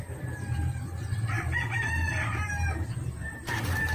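A rooster crowing once, a call of about a second and a half starting one and a half seconds in, over a steady low rumble. Near the end come a few sharp knocks as pieces of wood are handled at the fire.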